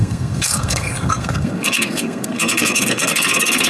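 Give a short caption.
A hand ratchet clicking in quick, even runs, with scattered sharp metal clinks of tools between, as the upper ball joint nut on a Toyota Tacoma's front suspension is backed off.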